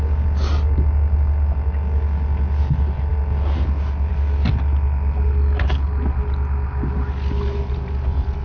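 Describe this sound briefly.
Steady low hum of a small fishing boat's motor.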